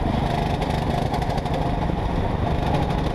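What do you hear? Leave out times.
Go-kart engine running hard at racing speed, heard on board the kart, with its pitch shifting slightly through the corners.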